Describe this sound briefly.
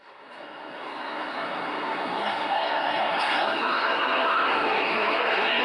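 New York City subway train on an elevated line, its rumble and wheel clatter building steadily to loud, with several steady high squealing tones that step up in pitch.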